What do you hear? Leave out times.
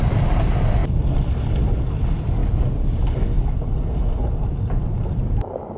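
Toyota Tundra pickup driving on a back road: a steady low engine and road drone heard from inside the cab. After a sudden drop.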